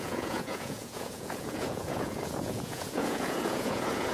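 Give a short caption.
Sledge sliding fast down a snow run.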